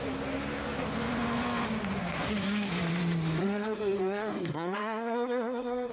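A World Rally Car's turbocharged four-cylinder engine running hard at high revs as the car slides through a gravel corner. The revs fall and climb several times, with a sharp dip and quick climb about four and a half seconds in.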